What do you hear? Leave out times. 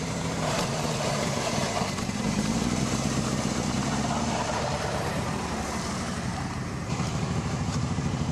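Snowmobile engine running and revving as the machine pulls away and drives over snow and ice towing a sled.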